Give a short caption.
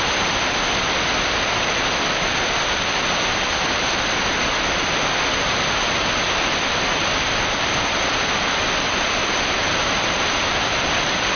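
Steady, unbroken rush of running water from a forest creek and its waterfall, an even hiss that does not change.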